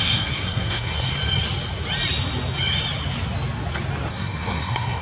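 Birds calling: short, high, arched chirps repeated over and over, over a steady low rumble.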